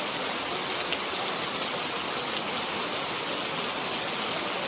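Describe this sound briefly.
Steady recorded rain: an even hiss of falling rain with faint specks of individual drops, unchanging throughout.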